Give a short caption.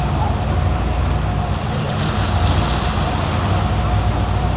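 Tourist passenger boat's engines running with a steady low rumble and a thin steady hum as the boat manoeuvres, with a hiss of wind and water over it.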